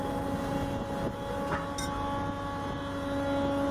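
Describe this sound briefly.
Wirtgen 1000VC cold milling machine's diesel engine running steadily at constant speed, a continuous drone with a few faint clicks.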